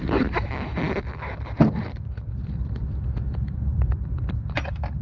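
Light clicks and rattling of small metal parts being handled under a car's hood, with one sharp click about two seconds in and a few more near the end, over a steady low rumble.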